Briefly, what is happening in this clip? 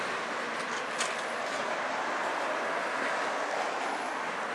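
Urban street traffic.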